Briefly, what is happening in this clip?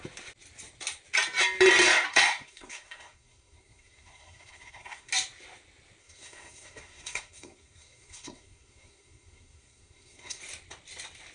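Hard floor tiles clinking and scraping against each other as they are handled and set down on the floor.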